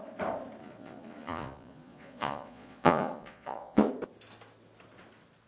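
Pool balls knocking on a pool table: a run of about eight sharp, irregular clacks, each with a short ringing tail, as the cue strikes and the balls hit each other and the cushions.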